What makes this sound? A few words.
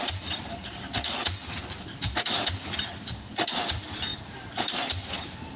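pile hammer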